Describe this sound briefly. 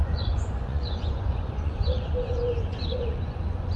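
Outdoor ambience: small birds chirping again and again over a steady low rumble, with a few short, lower-pitched animal calls.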